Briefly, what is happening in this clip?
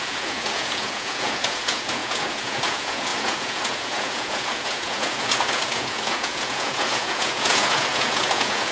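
Steady hiss from a gas burner heating an aluminium stovetop moka pot, with scattered sharp ticks, as the water heats and the coffee starts to rise up the pot's central column.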